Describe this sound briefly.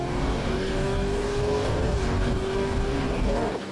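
Supercharged V8 sports car engine revving hard and pulling up through the gears.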